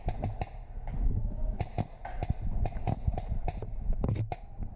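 Paintball markers firing in irregular volleys of sharp pops, several a second, with a short pause about a second in, over a steady low rumble.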